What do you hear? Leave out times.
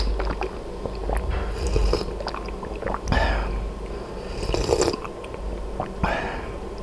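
Close-miked mouth sounds of a person eating: chewing and breathing.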